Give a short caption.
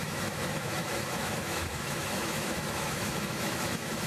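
Sea waves washing over and around the rocks of a rocky shore: a steady low rumble of surf with no distinct breaks.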